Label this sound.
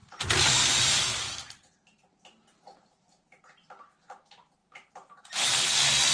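power drill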